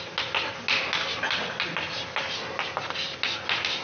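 Chalk writing on a blackboard: a string of short, sharp taps and light scrapes, irregularly spaced, as a diagram is drawn.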